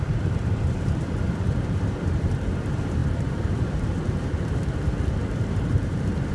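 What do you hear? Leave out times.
Wind and rain of a tornadic storm passing over, heard from inside a car: a steady low rumble with a hiss over it that never lets up.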